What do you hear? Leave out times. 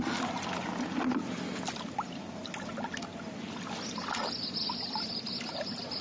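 Hands groping and sloshing in shallow muddy water, with irregular splashes and trickling as water is stirred and drips off the arms.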